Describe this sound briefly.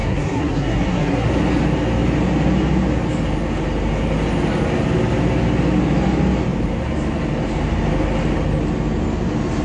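Cabin sound of a MAN NG313 articulated city bus on the move: a steady engine drone with road noise.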